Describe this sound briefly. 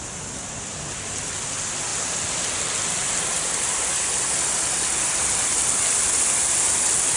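Man-made waterfall pouring down a rock wall.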